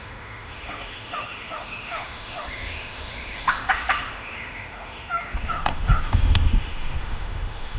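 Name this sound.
turkey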